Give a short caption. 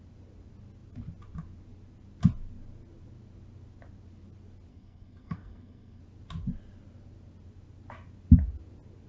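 Scattered computer-mouse clicks, about ten, some in quick pairs.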